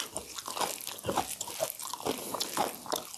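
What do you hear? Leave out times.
Close-miked chewing of hand-fed mouthfuls of rice and cooked leafy greens (sag bhat): a dense, irregular run of wet smacks and crunches.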